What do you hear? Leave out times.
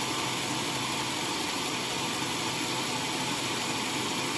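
Large band sawmill running steadily as its blade saws through a big teak log.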